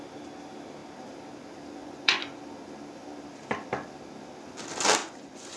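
A deck of cards being handled: a sharp tap a little over two seconds in, a couple of lighter clicks, and a short rustle of shuffling about five seconds in.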